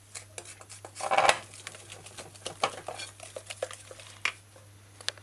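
Wooden spoon stirring thick pancake batter in a glass mixing bowl, with irregular clinks and scrapes of the spoon against the glass. The loudest scrape comes a little over a second in.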